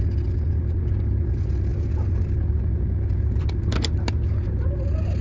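Marker tip scratching on paper in short stretches as small circles are colored in, over a low steady hum. A few sharp clicks about three and a half seconds in.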